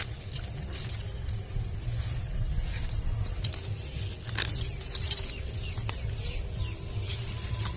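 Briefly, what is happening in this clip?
Dry onion leaves and crumbly soil rustling and crackling as onions are pulled up by hand, in scattered short crackles over a steady low rumble.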